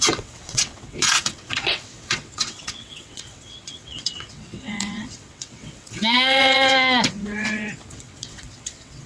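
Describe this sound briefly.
Sheep bleating.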